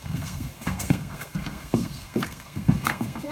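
Footsteps and shuffling on a hard floor: a run of light, uneven knocks, about two or three a second.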